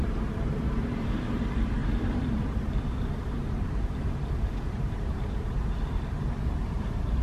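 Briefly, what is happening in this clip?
Steady low rumble of a car engine idling, heard from inside the parked car's cabin.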